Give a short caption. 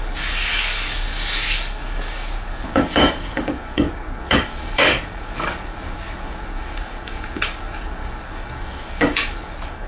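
Plywood panels handled and set into a plywood base, giving scattered light knocks and clicks.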